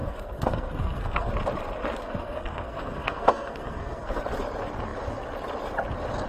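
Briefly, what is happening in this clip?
Bicycle tyres rolling over a gravel track: a steady rolling noise with scattered sharp clicks and rattles as the bike goes over stones and bumps.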